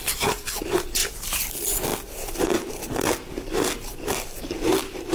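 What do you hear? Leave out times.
Close-miked chewing of a mouthful of shaved ice.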